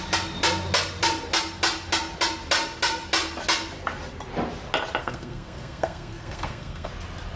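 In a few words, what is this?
hammer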